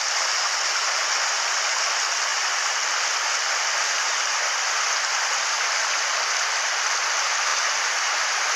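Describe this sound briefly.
Mountain headwater stream running over boulders and small cascades: a steady rush of water.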